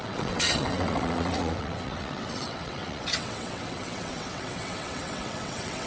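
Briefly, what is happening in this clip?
Slotted strut channel roll forming machine running with a steady mechanical noise.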